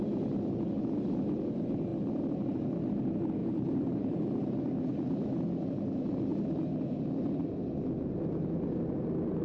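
Loud, steady Lamborghini engine sound played over the hall's sound system during a sound show: a dense, pitchless rumble with a slight dip in loudness about seven seconds in.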